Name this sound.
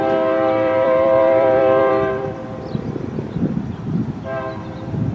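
train horn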